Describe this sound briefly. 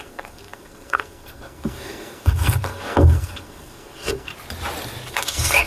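Pots, dishes and utensils clinking and knocking as they are handled.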